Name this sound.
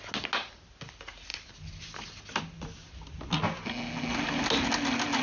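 sewing machine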